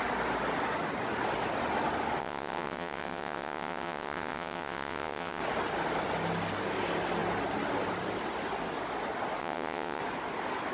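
Steady outdoor rushing noise with no clear single source, joined by a faint low hum from about halfway through for a few seconds.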